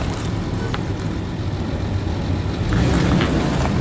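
2003 Nissan Pathfinder's 3.5-litre V6 running at low crawling speed as the SUV creeps over rocks, a steady low rumble with a few faint ticks from the tyres on rock and dirt.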